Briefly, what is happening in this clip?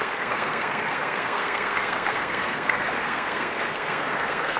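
Concert audience applauding in a large hall, steady, dense clapping after the performance.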